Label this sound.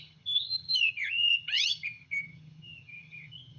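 magpie-robin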